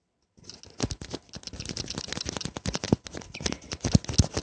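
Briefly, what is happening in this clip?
Rustling and scraping of a phone being rubbed against a plush toy and a fabric blanket.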